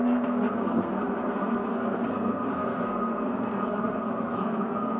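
Delta 3D printer running a high-speed print through a 1.5 mm nozzle: a steady mechanical hum of its motors, with a low tone that fades about a second in.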